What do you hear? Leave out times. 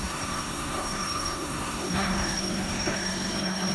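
Vector Revolution 180 CNC curved-edge banding machine with a steady hum and a few clicks.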